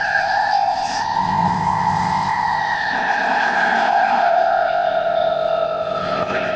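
Fire truck siren wailing, its pitch rising briefly about half a second in and then gliding slowly down. A rush of noise joins about two and a half seconds in, with a low engine hum beneath.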